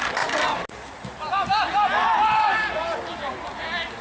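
Men's voices shouting on an outdoor football pitch. The sound cuts off abruptly a little under a second in, and a few more shouted calls follow.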